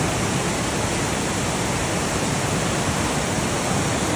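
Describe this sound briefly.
Swollen mountain river rushing through white-water rapids over boulders: a loud, steady rush of water.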